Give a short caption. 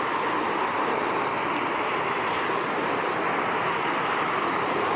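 Steady, continuous jet engine noise from four F/A-18 Super Hornets flying overhead in diamond formation.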